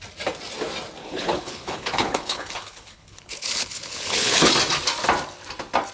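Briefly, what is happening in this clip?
Irregular crunching and knocking of wood and debris being moved about by hand and underfoot.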